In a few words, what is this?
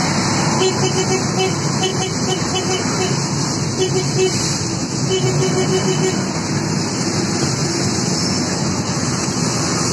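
traffic noise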